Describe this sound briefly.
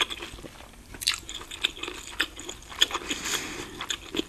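Biting and chewing a sauce-coated corn on the cob: repeated, irregular crunches of teeth pulling kernels off the cob, with wet chewing in between.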